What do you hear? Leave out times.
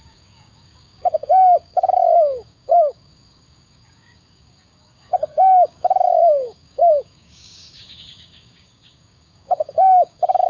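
Spotted dove cooing.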